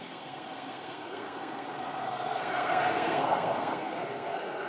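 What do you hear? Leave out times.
Motor-vehicle noise passing by.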